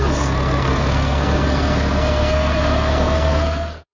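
Quad bike (ATV) engine running at steady speed, a low drone with a thin tone that climbs slowly. It cuts off suddenly at the end.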